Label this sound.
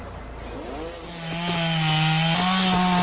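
chainsaw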